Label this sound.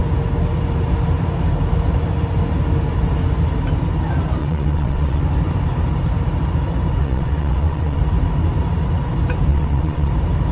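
engine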